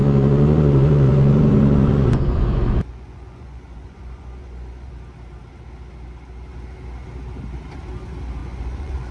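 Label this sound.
intro sound, tow truck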